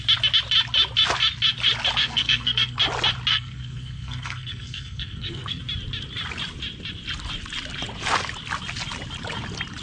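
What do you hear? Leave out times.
Shallow muddy water sloshing and splashing as a bamboo fish trap is worked into it.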